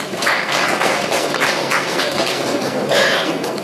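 Audience applauding, with many hands clapping at once at a steady level.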